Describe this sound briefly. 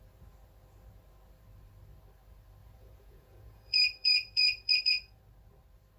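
Hikvision IDS-7216 AcuSense DVR's built-in buzzer sounding its audible warning.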